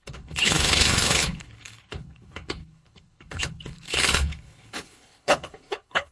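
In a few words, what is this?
impact wrench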